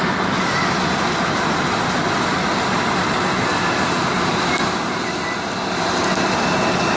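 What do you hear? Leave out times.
Steady wash of distant road traffic noise, with no distinct vehicle standing out.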